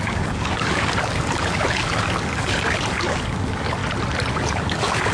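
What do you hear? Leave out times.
Small waves lapping and trickling at the edge of a muddy tidal river shore, a steady patter of little splashes.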